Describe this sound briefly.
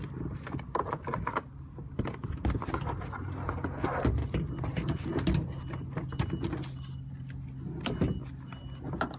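Scattered clicks, knocks and rattles of a car door latch and lock actuator assembly's plastic housing, cable ends and rods being handled, over a steady low hum.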